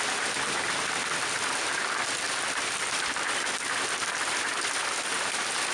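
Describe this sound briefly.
Steady rain falling on a clay-tiled roof.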